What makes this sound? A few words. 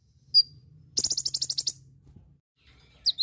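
songbird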